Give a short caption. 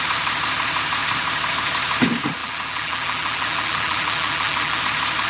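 Tractor engine idling steadily, with several heavy thuds as firewood rounds are dropped into the loader's steel bucket.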